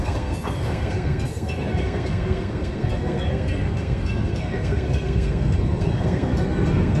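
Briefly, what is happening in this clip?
A CN freight train's cars passing close by, a steady rumble of steel wheels on the rails.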